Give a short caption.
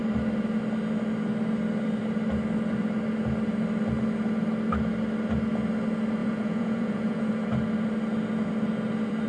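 Vintage IBM PC AT running, its cooling fan, power supply and Seagate ST-4038 MFM hard drive giving a steady hum with several fixed tones. Irregular soft low thuds sound over it from the hard drive's heads seeking under disk activity.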